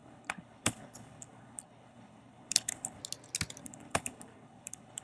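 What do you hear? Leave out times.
Keystrokes on a computer keyboard, faint.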